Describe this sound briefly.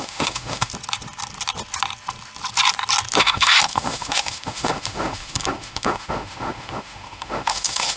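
Plastic wrapping crinkling and metal parts clicking and clinking as a helping-hands soldering kit is unpacked: an irregular run of small crackles and clicks.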